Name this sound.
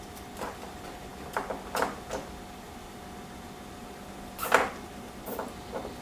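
cable tie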